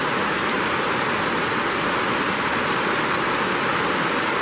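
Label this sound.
rain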